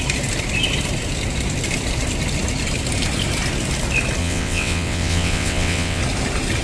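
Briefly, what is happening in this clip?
Small garden fountain splashing steadily into a water-lily pond, with a few faint short chirps over it.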